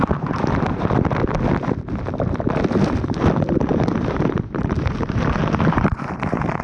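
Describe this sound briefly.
Niagara Falls' spray and falling water drenching the camera: a loud, continuous rush of water with the flickering buffet of spray and wind hitting the microphone.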